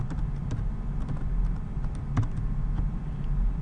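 Typing on a computer keyboard: a dozen or so short, irregular key clicks over a low steady hum.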